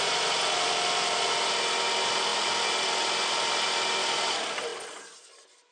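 Toyota four-cylinder 16-valve petrol engine running at idle under the open bonnet, a loud, steady mechanical hum with a whine. About four and a half seconds in it fades away and is gone within a second.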